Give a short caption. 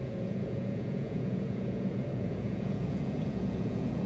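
Steady engine and rolling noise of an Embraer E-190 jetliner, heard from inside the passenger cabin.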